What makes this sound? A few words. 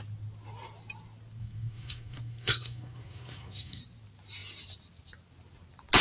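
gunshot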